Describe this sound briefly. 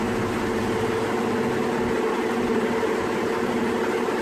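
A Rosenbauer Panther fire truck's large diesel engine running steadily at close range, with a steady mechanical hum.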